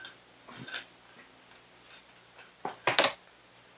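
Light clicks and taps of plastic clamp arms being handled and screwed into a plastic tool holder: a few faint clicks early, then a louder quick cluster of clicks about three seconds in.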